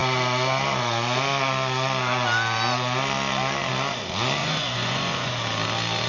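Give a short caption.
A two-stroke chainsaw cutting into a tree trunk during felling, its engine pitch rising and falling as it bites under load.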